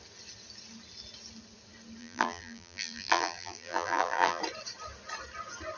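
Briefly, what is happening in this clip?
Metal spoon scraping and clacking against a kadhai while stirring and breaking up paneer frying in oil, over a light sizzle.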